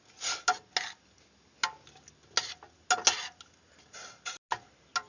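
A metal utensil stirring cubed potatoes in water in a stainless steel pot, with irregular clinks and scrapes against the pot's side.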